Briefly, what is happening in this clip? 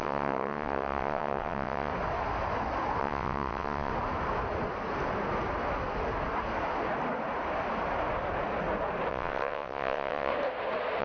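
Jet noise from a Dassault Rafale fighter's twin turbofan engines as it flies past.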